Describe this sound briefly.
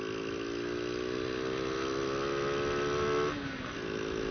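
Honda Astrea Grand's small single-cylinder four-stroke engine accelerating.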